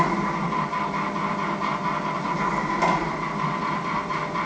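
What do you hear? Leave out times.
Electric hand mixer running steadily, a constant motor hum, with three sharp clicks as the beaters knock against the metal bowl.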